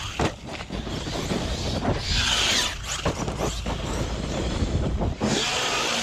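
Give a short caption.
Electric 1/8-scale Arrma Kraton EXB RC truck running on gravel and dirt: motor and drivetrain whine with tyres scrabbling, rising and falling in surges as it accelerates and lands.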